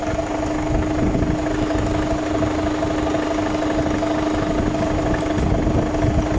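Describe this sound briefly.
Mercedes-Benz Actros 1842's straight-six diesel engine idling steadily, heard from the open front service flap.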